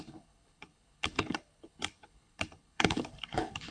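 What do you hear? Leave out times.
Irregular clicking at a computer desk: mechanical keyboard keys struck singly and in short quick runs, mixed with computer mouse button clicks.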